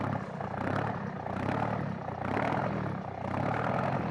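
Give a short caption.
A vehicle engine revving repeatedly.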